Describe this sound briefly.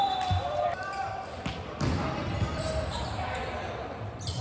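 Volleyball rally sounds echoing in a gymnasium: the ball being struck and bouncing on the hardwood floor in repeated sharp smacks, amid players' shouted calls.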